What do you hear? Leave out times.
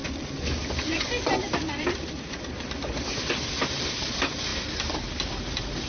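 Metal ladle and spatula scraping and clanking against a wok while vegetables are stir-fried, over a steady sizzle.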